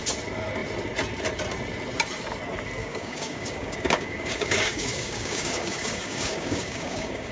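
Busy food-stall background: a steady hiss with a faint thin whine, broken by scattered clicks and knocks of utensils and food being handled about once a second.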